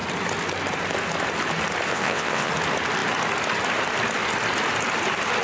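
Arena crowd applauding, the applause slowly growing louder.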